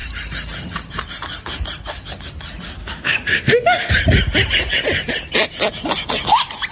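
A person snickering and laughing in rapid pulses, getting louder about three and a half seconds in.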